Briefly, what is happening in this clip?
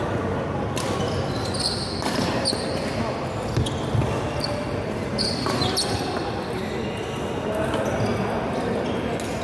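Badminton being played on a wooden indoor court: sharp cracks of rackets hitting the shuttlecock and short squeaks of shoes on the floor, over indistinct voices echoing in a large hall.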